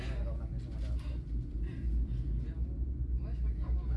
Train Near Brussels Nord, Father and son talking in the train, where to sleep, son is hungry.
3 December 2008, 17:46